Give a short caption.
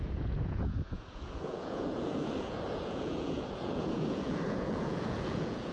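Ocean surf washing onto the beach, with wind buffeting the microphone.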